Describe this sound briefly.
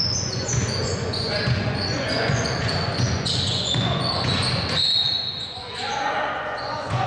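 Pickup basketball game on a hardwood gym floor: the ball bouncing as it is dribbled and sneakers squeaking, with players calling out to each other in a large, echoing hall.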